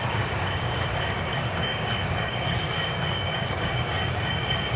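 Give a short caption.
HO scale model freight cars rolling past on sectional track.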